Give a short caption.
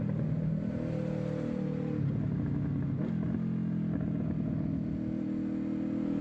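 Honda VFR800F's V4 VTEC engine breathing through an SC Project slip-on exhaust, heard from the rider's seat while riding.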